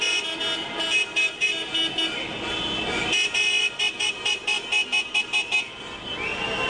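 Vehicle horns honking in quick repeated beeps, about four a second, in two spells with a short break between them, then one longer held honk near the end.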